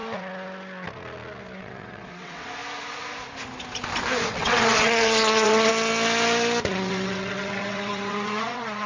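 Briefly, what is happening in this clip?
WRC Rally1 rally cars revving hard as they pass on a stage, the engine note climbing and dropping through quick gear changes.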